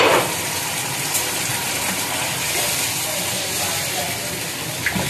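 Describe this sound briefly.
Half a cup of water added to a pan of frying spiced tomato masala, hissing and bubbling steadily on the heat.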